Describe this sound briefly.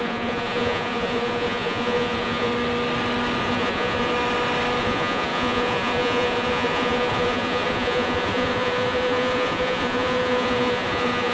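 Small aircraft's engine running loud and steady, close to the onboard camera.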